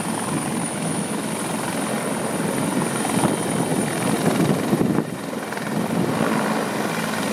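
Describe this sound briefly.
CH-146 Griffon military helicopter running close by: the rotor thrum and a steady high turbine whine go on as it lifts off, hovers low and passes overhead.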